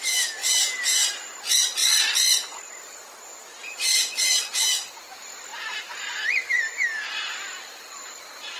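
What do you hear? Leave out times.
Tropical jungle birds calling: two runs of loud, rapid, harsh repeated calls.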